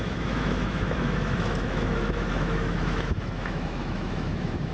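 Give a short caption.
Car engine and road noise heard from inside a moving taxi, steady throughout, with some wind across the microphone.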